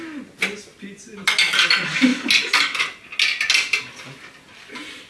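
Marbles clattering along a plastic marble-run track, a quick series of clicks and rattles that starts in earnest about one and a half seconds in and thins out near the end.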